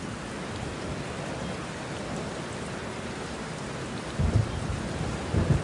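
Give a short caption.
Heavy rain falling steadily, with rolling thunder rumbling low underneath.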